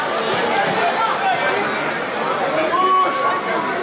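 Shouts and chatter of players and a small crowd on the ambient sound of a football match, several voices overlapping, with one drawn-out call about three seconds in.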